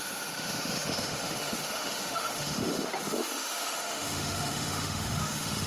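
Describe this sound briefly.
Small gasoline engine of a motorized shed mover running as it pushes a portable building across a yard, with a few sharp knocks along the way.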